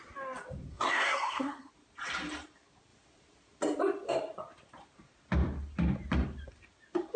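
A woman gagging and retching in several short bouts, the loudest about half a second in, at the mess she is scooping out of a clogged sink.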